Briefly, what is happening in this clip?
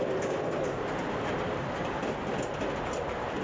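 Freight train of red DB Cargo bogie hopper wagons rolling past close by: a steady rumble of wheels on rail, with repeated clacks as the wheels pass over rail joints.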